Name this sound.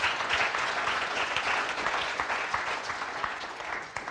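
audience applause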